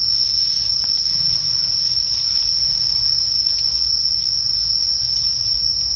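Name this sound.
insects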